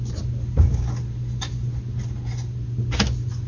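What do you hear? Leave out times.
Magic: The Gathering cards being handled over a playmat. There are a few soft taps and slides as cards are moved and a double-faced card is turned over, with a low steady hum under them.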